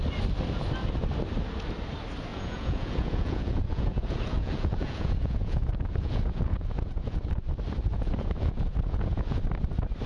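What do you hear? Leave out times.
Wind noise on the microphone, a continuous low rumble with a busy pedestrian street faintly underneath.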